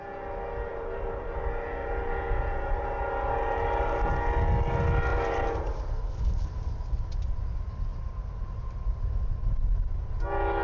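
Freight diesel locomotive's multi-note air horn blowing a long blast of about six seconds, then a second long blast beginning about ten and a half seconds in, a typical crossing signal. Underneath is the locomotive's low engine rumble, growing louder as it approaches.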